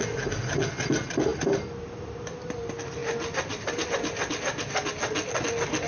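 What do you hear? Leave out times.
A spoon scraping and stirring orange pulp around a strainer in quick rubbing strokes, pushing the juice through.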